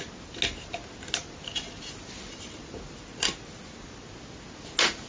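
Sharp clicks and snips of a small hand tool worked at an electric scooter's front wheel and fork, about six in all, the loudest about five seconds in.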